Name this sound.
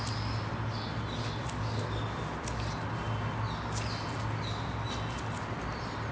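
rustling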